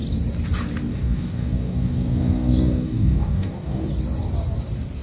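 Riverside ambience: a steady high-pitched insect drone, a few faint short bird chirps, and a low rumble underneath.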